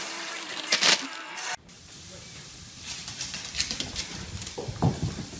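Plastic snack bags crinkling as they are dropped onto a small dog, with a sharp rustle about half a second in. After an abrupt change, a quieter room hiss follows, with a few short animal sounds near the end.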